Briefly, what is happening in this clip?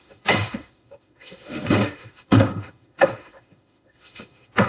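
A spatula scraping and knocking against a large pan as spaghetti is stirred through egg-and-cheese sauce, in about half a dozen irregular strokes. The stirring is kept up so the egg turns creamy instead of scrambling.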